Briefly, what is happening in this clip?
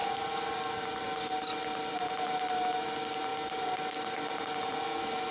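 Shovels digging into sod and dirt: faint scrapes and sharp clicks of blades striking the ground.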